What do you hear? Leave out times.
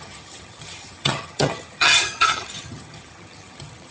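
Hands slapping and patting a round of risen pandesal bread dough flat on a floured silicone baking mat.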